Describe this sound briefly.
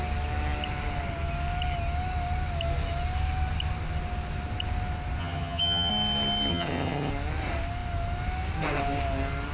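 Blade 180 CFX micro RC helicopter flying some way off: its brushless motor and rotors give a steady thin whine that wavers slightly in pitch as it manoeuvres, over a low rumble of wind on the microphone.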